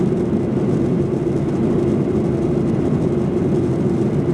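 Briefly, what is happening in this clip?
Steady cabin noise inside a Boeing 737-800 airliner during descent, heard from a rear seat: the rush of airflow and the engines' hum with a constant low drone, unchanging throughout.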